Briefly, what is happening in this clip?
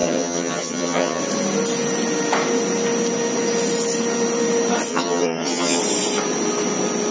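Steady rushing background noise.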